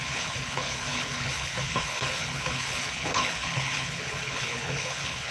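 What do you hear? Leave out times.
Okra and grated coconut stir-fry sizzling in a nonstick wok while a wooden spatula stirs and scrapes through it. A few sharp knocks of the spatula against the pan.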